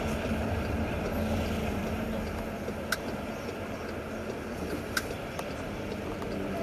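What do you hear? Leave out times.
Car engine and road noise heard from inside the cabin while driving through city traffic.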